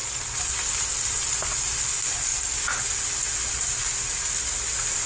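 Garlic, ginger, onion and freshly added chopped leeks sautéing in oil in a nonstick frying pan: a steady sizzle, with a few sharp ticks, the loudest about two and a half seconds in.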